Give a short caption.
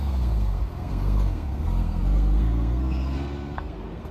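A car engine running with a loud, deep note that swells a few times.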